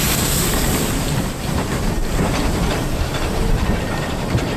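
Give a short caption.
Narrow-gauge steam locomotive No. 6 Douglas running with its coaches: a steady hiss of steam over a low rumble, with scattered sharp clicks of wheels passing over rail joints.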